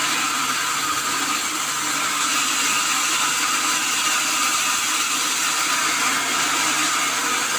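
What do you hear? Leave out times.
Large band sawmill running and ripping a log, a steady high whine and hiss without a break.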